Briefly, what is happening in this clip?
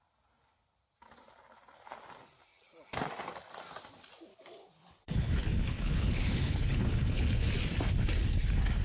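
A mountain bike riding down a dirt trail: steady rushing noise from wind on the helmet-camera microphone and the tyres on the trail.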